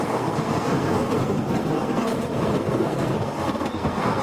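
Tram running along, heard from inside the passenger car: a steady running rumble.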